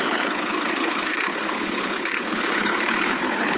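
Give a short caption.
Toy tractor's small electric drive motor and gears running steadily as it pulls a loaded trailer across sand.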